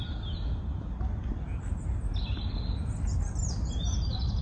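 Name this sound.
songbird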